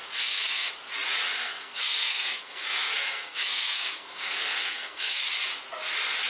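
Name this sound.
breathing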